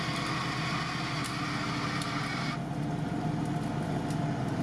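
Off-road vehicles idling in a swamp while a stuck SUV is winched out. A high, hissing whine, likely the electric winch pulling, runs over a steady engine hum and cuts off suddenly about three seconds in.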